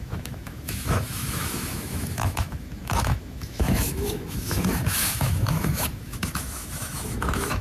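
A thin steel hand tool rubbing and scraping along the edge of a stitched leather wallet in a series of short, irregular strokes.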